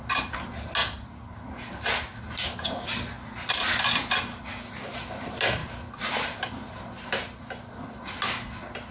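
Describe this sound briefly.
Irregular metallic clicks and clinks of an Allen key being turned in a bolt on a metal tube frame while a wrench holds the nut, as the bolt is tightened.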